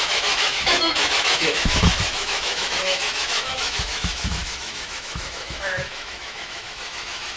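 Spirit box radio scanning: a steady hiss of static, rapidly chopped as it sweeps, with a few brief snatches of pitched radio sound. Some low thumps come about one and a half seconds in, and the static grows fainter over the second half.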